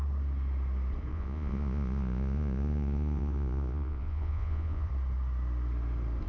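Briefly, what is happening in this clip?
Mazda MX-5 NB's four-cylinder engine heard at the tailpipe of its decat exhaust (catalytic converter removed) while driving. The note climbs under throttle several times and falls back as the throttle is lifted.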